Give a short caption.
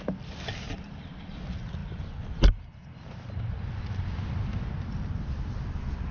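Shovel blade heard up close, driven repeatedly into lawn soil and roots.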